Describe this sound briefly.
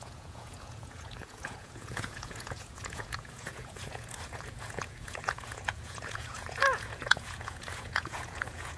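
Dachshunds licking newborn puppies clean: a steady patter of faint wet licking and smacking clicks.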